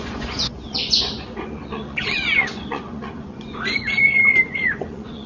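Small dog whining: a few short high whimpers, then one longer held whine about four seconds in.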